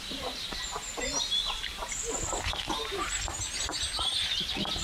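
Chickens clucking, with small birds chirping high overhead and several short, sharp knocks.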